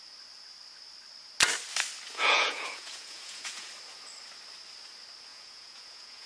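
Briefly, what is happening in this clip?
Compound bow shot.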